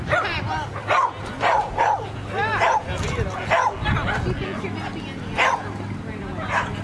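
A dog barking repeatedly, about ten short, sharp barks at uneven intervals, over a steady low hum.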